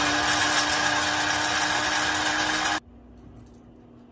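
Electric spice grinder running at full speed, grinding roasted spices to powder with a steady motor whine. It cuts off suddenly about three seconds in, leaving only a faint hum.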